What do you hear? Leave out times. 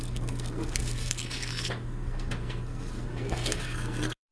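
Plastic candy bag crinkling and rustling, with light clicks as candies are handled over a metal baking sheet, over a steady low hum.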